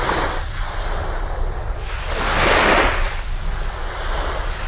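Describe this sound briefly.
Small, gentle waves washing up on a sandy beach.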